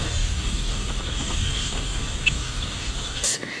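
Outdoor field ambience: a steady low rumble with a few faint, scattered bird chirps. A click about three and a half seconds in, after which the rumble drops away.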